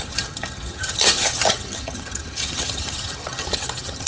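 Cellophane wrapper on a sealed trading-card box crinkling and tearing as it is pulled off, with a few sharp crackles, the loudest near the end.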